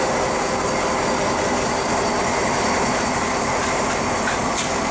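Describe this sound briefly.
SNCF diesel locomotive's engine idling steadily.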